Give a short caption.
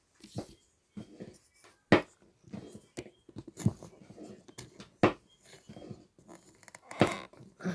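Close-up handling sounds of hands making dumplings: irregular soft taps, rustles and scrapes, with about six sharper knocks spread through.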